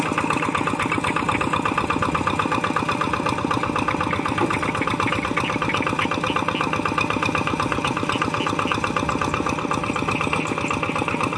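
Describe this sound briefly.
Two-wheel walk-behind hand tractor's single-cylinder diesel engine running steadily under load as it works the mud of a flooded rice paddy.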